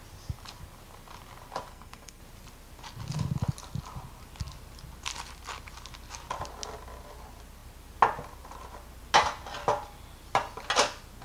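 Foil booster-pack wrappers crinkling and rustling as they are lifted out of a metal collector's tin with a plastic tray insert, with scattered clicks and several sharp knocks from the tin and packs being handled, most of them in the second half.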